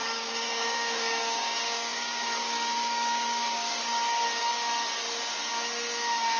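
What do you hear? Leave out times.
Electric chainsaw on a Logosol F2 chainsaw mill ripping a log lengthwise, fed along the rail.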